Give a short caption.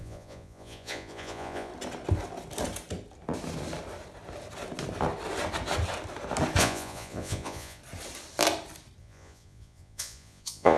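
A cardboard shipping box being cut open with a folding knife and unpacked: tape and cardboard tearing, paper packing crinkling and rustling, with scattered knocks.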